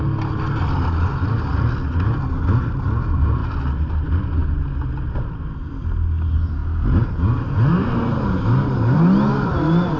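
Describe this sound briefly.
Yamaha snowmobile engine under throttle while riding, its pitch sweeping up and down with the throttle.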